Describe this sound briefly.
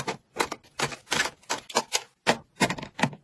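Small cosmetic bottles and sample packets being set down into plastic drawer-organiser compartments.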